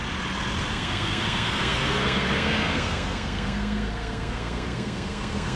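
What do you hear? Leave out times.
Street traffic driving past close by: cars and a motorcycle go by one after another.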